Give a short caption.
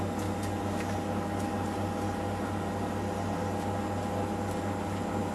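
A machine's steady hum with several fixed tones, like a small motor or pump running.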